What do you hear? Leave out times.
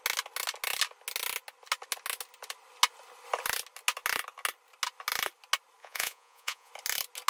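Hand work on plumbing fittings with hand tools: a faint, rapid, irregular run of clicks, taps and scrapes.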